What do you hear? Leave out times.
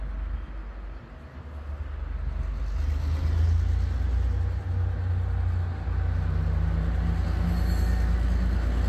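Two KiwiRail DCP-class diesel-electric locomotives with EMD two-stroke diesel engines running as they approach hauling a container train: a low rumble that grows louder.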